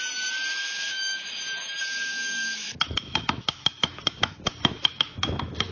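A steady high hiss with a whistling tone for about three seconds, cutting off suddenly. Then a small metal hammer tapping a wood-carving chisel quickly and evenly, about five taps a second, each with a metallic ring.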